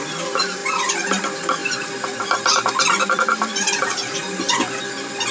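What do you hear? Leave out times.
Liver frying in its marinade on an iron tawa, sizzling, while a wooden spatula scrapes and clicks against the griddle as the pieces are stirred.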